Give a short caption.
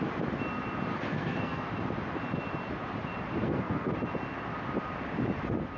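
Distant jet engine noise from a Boeing 777's GE90 turbofans as it begins its takeoff roll, an uneven rumble that swells and dips.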